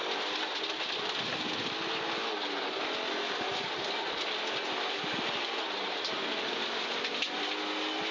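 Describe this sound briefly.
Audi Quattro Group B rally car heard from inside the cabin: its turbocharged five-cylinder engine revving hard, the pitch climbing and dropping repeatedly through gear changes, over a steady hiss of gravel spraying against the underbody.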